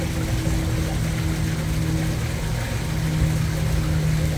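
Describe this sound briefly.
Small backyard koi-pond waterfall splashing and trickling steadily into the pond, with a steady low hum underneath.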